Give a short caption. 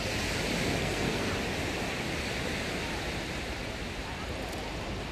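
Surf washing onto a sandy beach, mixed with wind blowing across the microphone.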